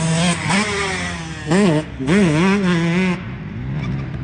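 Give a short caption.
Several motocross dirt bike engines revving hard and easing off as the bikes ride past, the pitch climbing and dropping with each throttle change and often overlapping.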